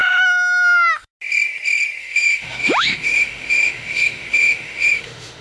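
A rooster crowing once, ending on a falling note, then crickets chirping in an even rhythm of about three chirps a second. About three seconds in comes a quick rising whistle sweep.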